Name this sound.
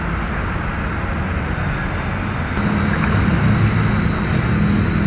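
hand tools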